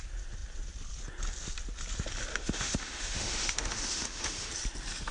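Irregular knocks and thuds, about two or three a second, from movement along a dirt forest trail, over a low rumble of wind on the microphone, as a mountainboard rolls down the singletrack.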